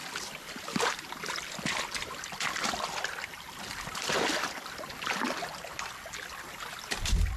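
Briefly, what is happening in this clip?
Water trickling and flowing through a beaver dam, with irregular splashes and sloshes as sticks and debris are pulled out of it.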